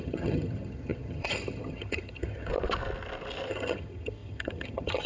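Longboard rolling fast down a paved path: steady wheel and road noise broken by several sharp knocks, the loudest about one and two and a half seconds in.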